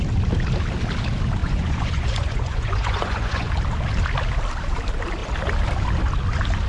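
Wind buffeting the camera microphone in a steady low rumble, over water splashing and lapping as a kayak paddle dips on alternate sides on choppy water.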